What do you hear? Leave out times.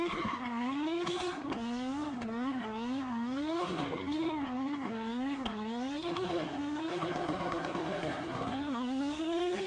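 Subaru WRX STI with a swapped-in turbocharged Toyota 2JZ straight-six, drifting with tyres squealing.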